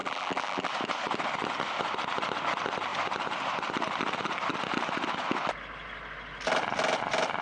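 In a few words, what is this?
gunfire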